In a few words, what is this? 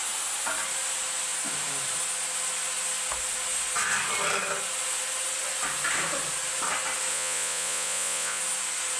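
metal tubing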